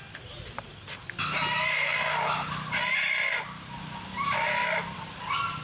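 A rooster crowing repeatedly, starting about one and a half seconds in, with several loud calls.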